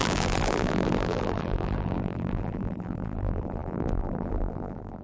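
A sudden, very loud rumbling crash of noise that slowly dies away over about five seconds, then cuts off abruptly.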